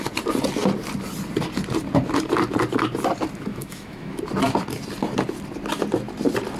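Hands handling and opening a small white cardboard box: irregular scrapes, taps and rustles of cardboard, with a louder cluster about two to three seconds in and another near five seconds.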